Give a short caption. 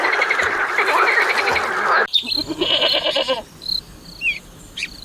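A string of different animal calls in short separate takes, one kind after another, bird calls among them.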